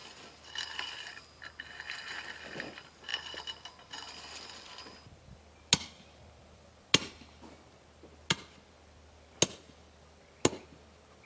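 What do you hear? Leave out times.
A rake scraping through crushed granite gravel.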